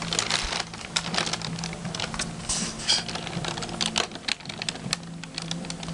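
Irregular clicking and tapping of a cat's claws and paws on wooden floorboards as it bats at a small ball, close to the microphone.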